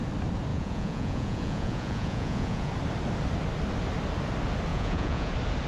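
Steady roar of Gullfoss's upper falls, the Hvítá River cascading over basalt steps close by, mixed with strong wind buffeting the microphone.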